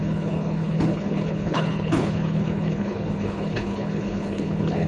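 A steady low machine hum, with a few short sharp knocks and clinks of things being handled on a counter, one ringing briefly, around the middle.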